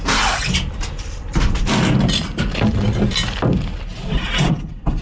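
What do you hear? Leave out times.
Corrugated metal roofing being put on: sheet-metal knocks and clatters.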